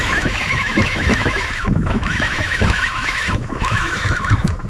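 Water lapping and knocking against a small inflatable boat's hull as it drifts, a run of irregular light knocks over a steady hiss of sea and wind.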